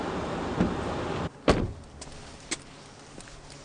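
A car door shutting with one sharp, loud thump about one and a half seconds in, after a stretch of rustling noise, followed by a few faint footsteps on asphalt.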